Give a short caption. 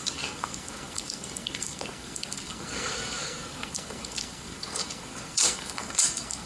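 Close-miked eating sounds of grilled chicken with sambal and raw cabbage.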